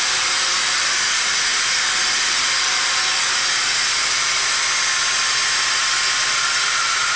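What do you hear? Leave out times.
Steady, loud hiss of a vacuum motor pulling suction through a homemade jar-and-tube fluid vacuum, drawing old power steering fluid out of the reservoir.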